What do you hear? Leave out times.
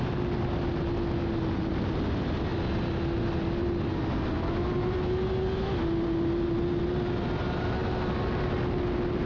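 Kawasaki ZXR750 inline-four race bike engine running hard at high revs at racing speed. Its pitch holds high and wavers with the throttle, dips briefly a few times.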